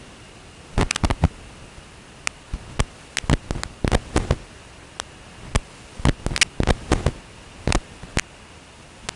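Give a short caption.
Irregular sharp clicks and crackles, some single and some in quick clusters, over a faint steady high-pitched tone.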